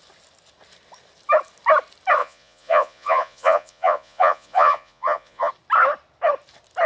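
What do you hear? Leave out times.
Young scent hounds giving tongue on a rabbit's scent trail. A few separate bays come first.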